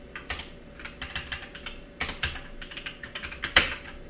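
Typing on a computer keyboard: a run of irregular key clicks, with one louder click near the end.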